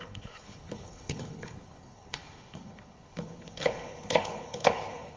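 Kitchen knife cutting an onion coarsely on a plastic cutting board: a series of separate, faint cuts, with three louder knocks about half a second apart in the second half.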